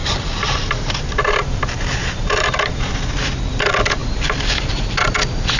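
Scissors cutting through a sheet of paper along a line: a series of short snips, roughly one every second, each with a brief paper rustle.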